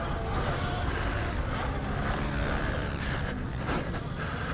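Pit bike engines running, a steady loud motor-vehicle sound with a dense low rumble.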